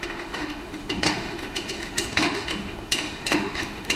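A string of irregular light metallic clicks and taps as a metal guard is fitted back onto the dehulling mechanism of a pedal-powered grain cleaner.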